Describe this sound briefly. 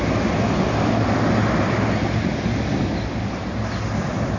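Small sea waves breaking and washing up a sandy beach.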